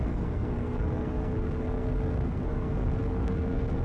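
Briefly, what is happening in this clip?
Bajaj Pulsar RS200's 200 cc single-cylinder engine at full throttle, pulling toward top speed, heard from the rider's seat. Its pitch climbs slowly, with a few brief dips along the way, over a low rush of wind.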